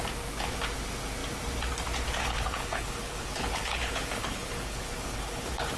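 Typing on a computer keyboard: about three short runs of keystrokes with pauses between, as text is entered into form fields.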